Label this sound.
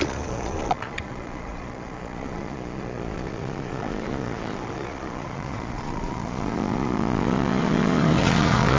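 engine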